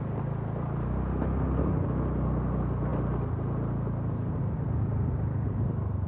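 Scooter engine running steadily at low speed, with tyre rumble over a rough, broken road. The sound cuts off abruptly at the very end.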